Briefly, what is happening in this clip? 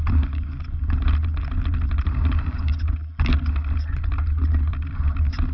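Mountain bike riding down a rough dirt singletrack, picked up close on the bike: a steady heavy rumble of wind and ground noise, broken by frequent knocks and rattles as the bike hits bumps and stones.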